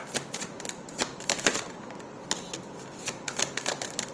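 Tarot deck being overhand shuffled: a run of crisp, irregular card clicks and slaps, a few a second, with a brief lull about two seconds in.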